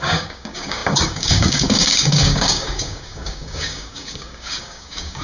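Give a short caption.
Irish terrier whimpering and scuffling about in excited play over a stick.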